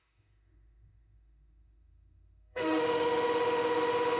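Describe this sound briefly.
Nathan Airchime K5HA hybrid five-chime locomotive air horn.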